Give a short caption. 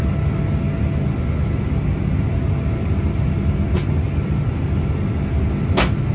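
Boeing 787-8 cabin sound during climb-out after takeoff.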